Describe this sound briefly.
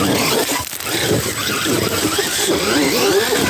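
Axial Ryft RBX10 RC rock bouncer's electric drive motor whining as it revs up and down in repeated bursts, with the tyres spinning and scrabbling over rock and loose dirt on a steep climb.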